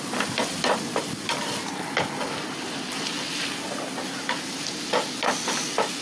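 Diced onion, green pepper, carrot and ground meat sizzling in a frying pan while a spatula stirs them, with irregular sharp clicks as the spatula knocks and scrapes against the pan.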